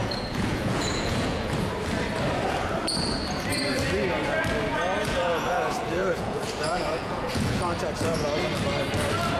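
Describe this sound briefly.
Basketball being dribbled on a hardwood gym floor among the voices of players and spectators, with short high squeaks of sneakers on the court.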